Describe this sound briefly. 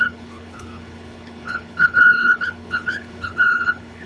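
Small pet parrot chirping and chattering in bouts of short warbling notes mixed with sharp clicks.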